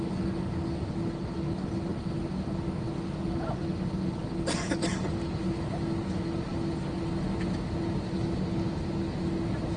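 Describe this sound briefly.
Airbus A320 cabin noise while taxiing: a steady drone of the engines at low power, with a low hum and faint high whine tones.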